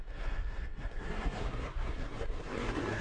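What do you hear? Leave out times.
A tractor drives past close by.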